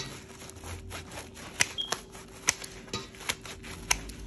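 Kitchen scissors snipping through sheets of fresh tofu skin: a run of short, sharp clicks as the blades close, irregularly spaced about every half second to second.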